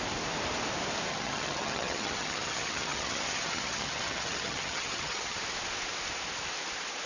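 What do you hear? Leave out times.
Shallow stream rushing steadily, an even hiss of running water.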